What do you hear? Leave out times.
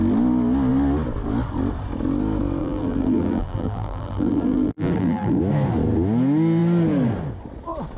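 KTM 250 EXC two-stroke dirt-bike engine revving up and down without pause as the throttle is worked on a rough, steep trail climb.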